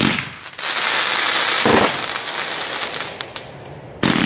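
Consumer aerial fireworks going off: three sharp bangs about two seconds apart, with a loud crackle and hiss between the first two that fades before the third.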